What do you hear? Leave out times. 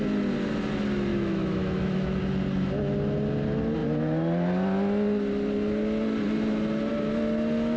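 Sportbike engine running under way.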